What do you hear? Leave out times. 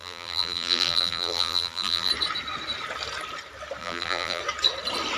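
Small waves lapping and trickling against a stony lakeshore.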